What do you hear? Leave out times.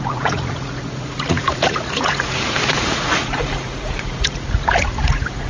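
Canoe paddle strokes in calm water.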